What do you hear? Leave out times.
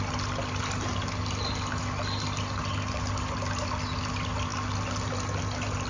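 Water trickling and dripping steadily into a small goldfish pond, with many small splashes over a steady low hum.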